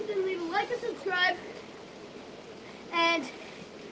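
Short, unclear calls from a child's voice: a run of rising and falling calls in the first second and a half, then a short held call about three seconds in.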